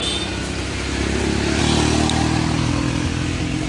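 A motor vehicle passing on the road, its engine swelling to its loudest about one and a half seconds in and then fading.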